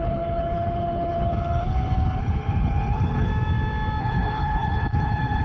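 Traxxas Spartan RC speedboat's brushless electric motor whining at speed as it skims the water. The whine steps up in pitch between about one and a half and three and a half seconds in as the boat speeds up, over a steady rush of water and wind.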